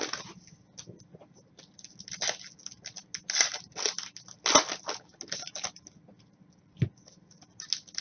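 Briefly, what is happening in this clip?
Foil trading-card pack wrappers crinkling and tearing as packs are ripped open and the cards handled by gloved hands. The sound comes in bursts of crisp rustling with short pauses between them.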